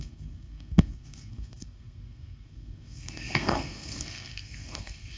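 A single sharp knock about a second in, then soft shuffling and rustling from about three seconds in: a person moving about on a rug in a small room.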